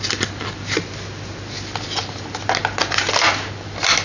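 Hand-handling noise: a scatter of soft clicks and short rustles, busiest about three seconds in, with a sharp click near the end.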